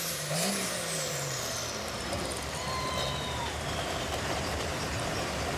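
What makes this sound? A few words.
diesel truck engine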